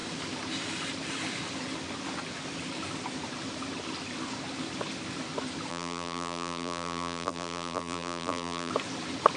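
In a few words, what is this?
knife chopping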